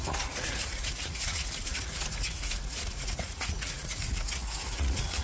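A flock of sheep being let out through a gate, their many small hooves tapping in quick, uneven succession as they move.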